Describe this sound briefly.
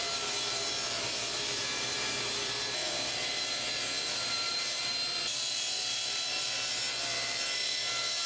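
Table saw ripping a wide wooden board along the fence: the steady noise of the spinning blade cutting wood.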